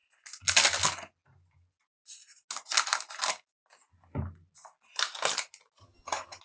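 A foil trading-card pack being torn open and its cards handled: a series of short tearing and rustling noises, the longest about half a second in and about two and a half seconds in.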